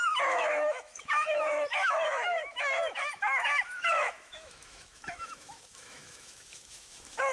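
A pack of beagles baying and yelping in full cry as they run a rabbit. Many overlapping calls, dying down after about four and a half seconds and picking up again near the end.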